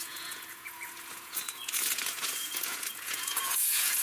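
Plastic zip bag crinkling and crackling as hands open it and squeeze out food that has frozen stiff, in irregular rustles with the loudest crackle near the end.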